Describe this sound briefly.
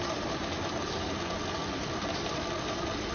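Pedal-powered bicycle blender running: the pedalled rear wheel spins the blender, giving a steady mechanical whirr with a faint pitch that wavers slightly with the pedalling.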